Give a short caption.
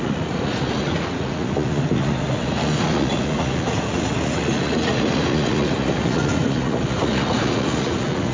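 Freight train of double-stack container well cars rolling past: a steady rumble of steel wheels on rail, with repeated clicks and knocks as the wheels cross the rail joints.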